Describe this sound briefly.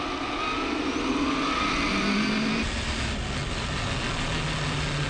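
A motor running steadily with a pitched whine.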